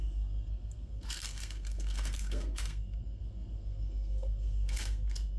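Short clicks and light rustles as thin sabudana vada patties are laid into an air fryer basket lined with a paper liner, in small clusters about one and a half, two and a half and five seconds in, over a steady low hum.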